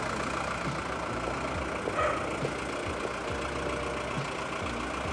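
A car engine idling steadily, with irregular low knocks through it.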